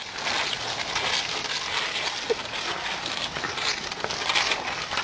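Wet, sticky mud squelching and sucking around a mud-clogged mountain bike and the rider's feet as he struggles, stuck and sinking in it, with hard breathing mixed in. There is a brief squeak about two and a half seconds in.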